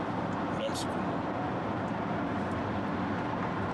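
Steady road and tyre noise inside a moving car's cabin.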